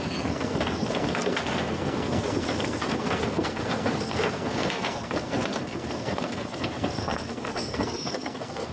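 A horse-drawn wagon and its towed trailer rattling and clattering steadily over a frozen snowy track, mixed with the hoofbeats of a pair of Hucul horses going at a gallop.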